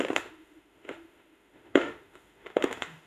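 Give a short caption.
Close-up crunching and chewing of hard, brittle pieces of baked edible clay.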